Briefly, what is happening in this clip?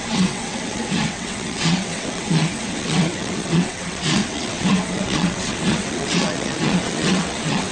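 Steam locomotive exhaust chuffing as the train starts away.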